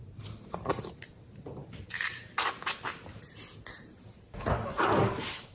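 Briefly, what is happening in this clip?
Hands handling plastic and squishy toys: an irregular run of clicks and taps with a few short, louder rustling noises.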